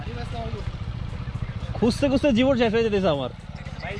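Motorcycle engine running at low revs, a steady low pulsing as the bike rolls slowly and comes to a stop; a man's voice speaks over it about halfway through.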